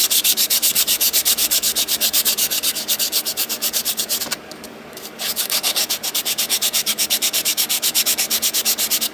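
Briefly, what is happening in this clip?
Sanding block rubbing dried body filler on a plastic model hard-body fender by hand, in quick back-and-forth strokes.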